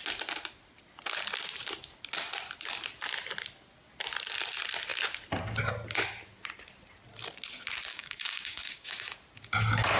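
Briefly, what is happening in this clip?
Plastic candy wrappers crinkling and tearing open in short bursts, with small hard-coated chocolate candies clattering onto a plate.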